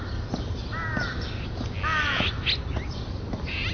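A bird calling outdoors: three short pitched calls about a second apart over quiet background.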